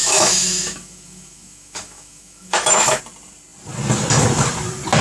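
Metal kitchen utensils clinking and clattering off-camera in three short bouts. The last is a longer rattle that ends in a sharp clink.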